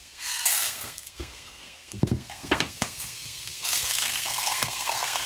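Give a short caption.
Water running and splashing during hand washing or filling in a kitchen, with knocks and clatter of dishes and utensils.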